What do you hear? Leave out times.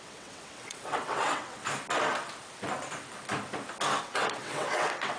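Irregular knocks, taps and short scrapes as a toddler handles objects on a tabletop, a few of them louder.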